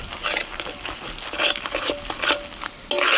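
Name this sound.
stirring spatula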